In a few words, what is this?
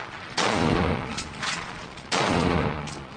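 gunshot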